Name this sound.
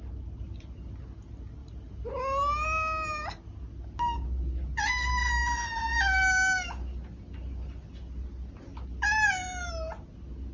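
cat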